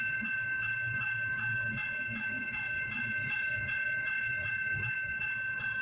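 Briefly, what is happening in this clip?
A freight train of autorack and double-stack container cars rolls steadily past a grade crossing, with a low rumble and the clatter of wheels on rail joints.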